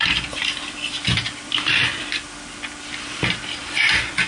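Light knocks and clicks as an LCD TV switch-mode power supply board is handled and turned over on a sheet of paper. About six separate taps sit over a faint steady hum.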